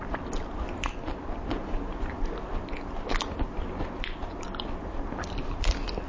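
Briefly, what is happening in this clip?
Close-up eating: biting into a frozen, coated banana and chewing it, with many small crisp crackles and crunches.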